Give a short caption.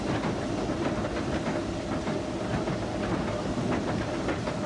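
Inside the cab of a 1925 Baldwin steam locomotive under way: a steady hiss of steam over the rattle and clank of the running gear and the clicking of wheels over rail joints.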